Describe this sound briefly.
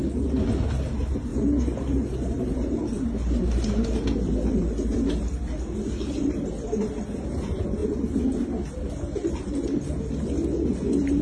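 A flock of domestic fancy pigeons cooing continuously, many low, warbling coos overlapping.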